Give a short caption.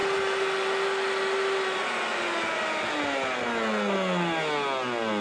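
Sinbo Super Blender SPB-1, a 1600-watt commercial blender, running at high speed crushing ice into fine snow.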